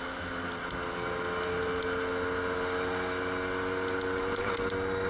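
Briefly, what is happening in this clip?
Scooter engine running steadily while cruising.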